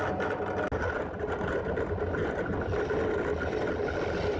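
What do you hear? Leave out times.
Drill press running and boring holes through plywood, with a steady motor hum under the cutting noise.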